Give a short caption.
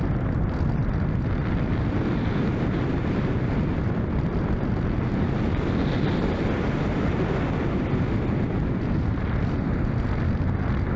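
Airflow rushing over the microphone of a camera on board a model glider in gliding flight: a steady wind noise with no clear motor tone.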